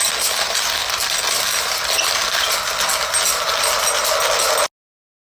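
Dense rattling with many quick clicks and clinks from a small object shaken in the hands. It cuts off suddenly about four and a half seconds in.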